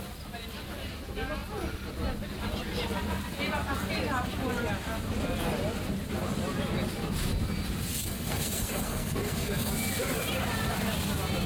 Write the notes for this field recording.
wochenmarkt, morgens im frühjahr 07, gang durch verschiedene stände, gespräche, schritte auf kopfsteinpflaster, windgeräusche, soundmap nrw: social ambiences/ listen to the people - in & outdoor nearfield recording